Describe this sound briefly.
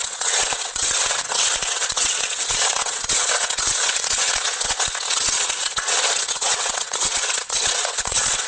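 Cockles in their shells sizzling and crackling as they fry in a hot metal wok, with a steady hiss full of small pops and clicks.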